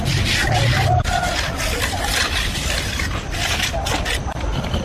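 Irregular scraping and rubbing of a steel mason's trowel and hand over wet cement mortar and brick, in short strokes.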